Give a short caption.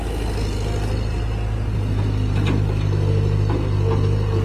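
Bobcat 843 skid steer's diesel engine running under throttle, its note rising and easing as the machine drives and works its lift arms.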